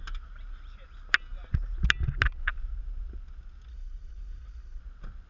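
Knocks, clicks and thumps from people shifting about inside a car with a door open and from the camera being handled, heaviest around one and a half seconds in. Under them runs a steady low rumble like wind on the microphone.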